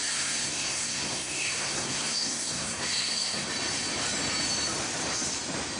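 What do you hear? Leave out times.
Freight train steel wheels squealing against the rails, a steady high-pitched squeal of several tones held over the rumble and clatter of slowly rolling cars and locomotives.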